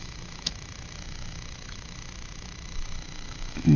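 A steady low background hum, with one sharp click about two-thirds of a second in. A short vocal sound starts just before the end.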